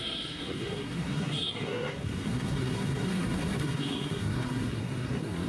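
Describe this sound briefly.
Road traffic of cars, a pickup and motorcycles driving along a flooded road, with steady engine and road noise.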